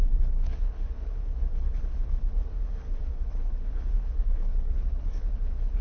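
Pen writing on paper: short, irregular scratching strokes over a low steady hum.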